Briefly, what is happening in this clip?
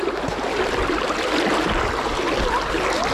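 River water flowing steadily, a continuous rush of current.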